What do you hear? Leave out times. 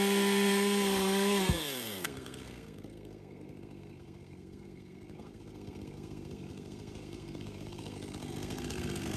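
Stihl MS 201 two-stroke chainsaw running at a steady high pitch at full throttle while cutting a fallen tree.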